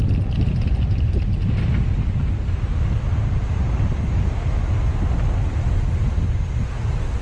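Wind buffeting the microphone of a camera on a mountain bike riding along a path, a steady low rumble. Near the end comes a short squeal that rises and falls in pitch.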